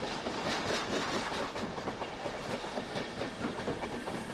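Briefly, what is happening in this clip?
Passenger coaches of an electric-hauled express train rolling past, wheels clattering rapidly and steadily over rail joints and points.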